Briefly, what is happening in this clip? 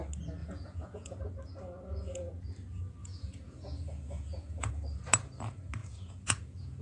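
A chicken clucking.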